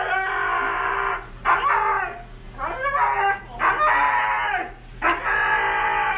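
A wet husky howling and yowling while being bathed: five long, loud, drawn-out calls whose pitch bends up and down, with short breaks between them.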